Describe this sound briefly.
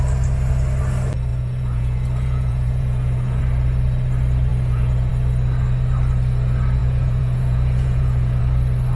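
Motorboat engine running steadily.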